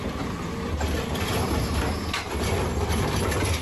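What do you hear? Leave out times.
CCC-chassis Heil Rapid Rail automated side-loader garbage truck running while its arm lifts and dumps a cart, engine and hydraulics running with several clanks of the cart and arm.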